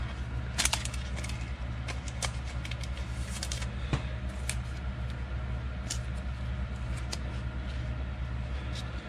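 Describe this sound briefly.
Football trading cards handled and flipped through by hand: scattered soft clicks and brushes of card stock, over a steady low hum.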